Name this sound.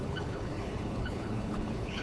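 crossing signal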